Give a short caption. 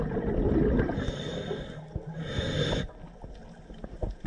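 Underwater water noise around a diver's camera: a low rushing and sloshing.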